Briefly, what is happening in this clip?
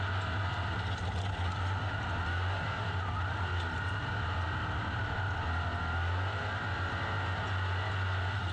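Open-wheel dirt-track race car's engine running hard at high revs under racing, heard from on the car itself.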